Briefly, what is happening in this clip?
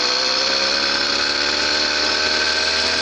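A bike's small engine running as it is ridden.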